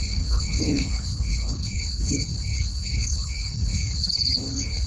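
Night insects: crickets chirping in an even rhythm about two or three times a second over a steady high insect drone, with a short, louder trill about four and a half seconds in.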